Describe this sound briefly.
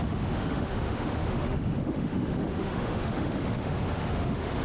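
Wind buffeting the camera's microphone: a loud, steady rumble with no break.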